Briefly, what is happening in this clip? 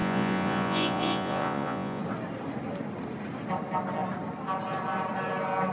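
Truck horns tooting as trucks drive past: one long held tone.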